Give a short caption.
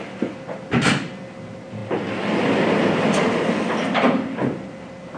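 Chalkboard being handled: a sharp knock.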